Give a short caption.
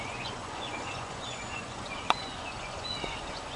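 Small songbirds calling with many short, high chirps over a steady background hiss.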